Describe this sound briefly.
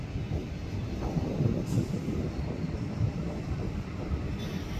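Low, steady rumble of a distant Boeing 737 jet airliner on final approach, its level wavering slightly.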